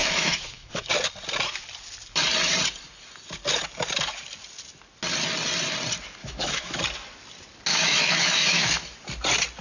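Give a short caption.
Titanium hand ice auger cutting through river ice.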